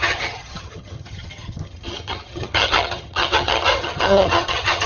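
Plastic wrap rustling and a cardboard carton scraping and rubbing as a battery is unpacked from its box, an irregular run of rasping handling noises.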